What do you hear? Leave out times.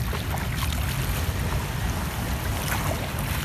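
Small lake waves lapping and splashing against shoreline rocks.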